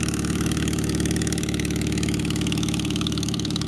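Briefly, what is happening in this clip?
Small homebuilt light aircraft's piston engine and propeller running while it taxis.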